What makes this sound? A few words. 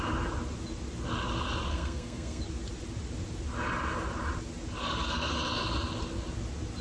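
breathing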